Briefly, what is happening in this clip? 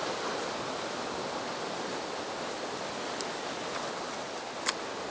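Shallow mountain stream flowing steadily, an even rush of water. A few sharp clicks are scattered through it.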